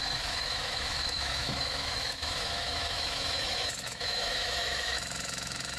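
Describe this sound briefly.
Bosch GSH 11 E corded electric demolition hammer running continuously, its chisel hammering into a concrete slab. The sound is loud and steady.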